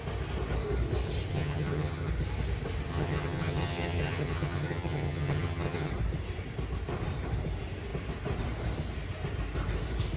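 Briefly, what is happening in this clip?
Covered hopper cars of a freight train rolling past close by: a steady rumble of steel wheels on rail with clickety-clack.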